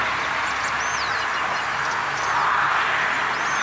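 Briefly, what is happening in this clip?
Open-field ambience.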